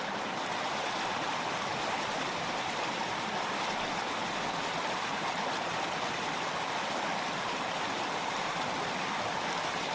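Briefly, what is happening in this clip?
Shallow stream running steadily over rocks, an even rushing of water.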